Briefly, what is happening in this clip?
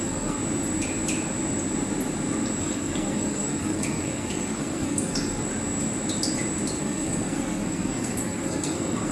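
Watson-Marlow peristaltic chlorine dosing pump running steadily during a calibration run: a low even hum with a thin high whine, and scattered small drips and ticks of liquid.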